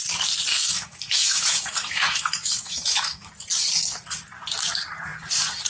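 Dry fallen leaves crunching and rustling underfoot as monkeys walk through the leaf litter, in irregular bursts with short pauses.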